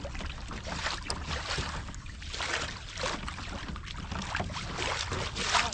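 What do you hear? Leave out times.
Water lapping and splashing against a kayak hull in light chop, with irregular small splashes over a steady rumble of wind on the microphone.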